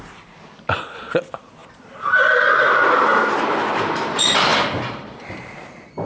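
Horse neighing: one loud call starting about one and a half seconds in and lasting nearly three seconds, after two short knocks.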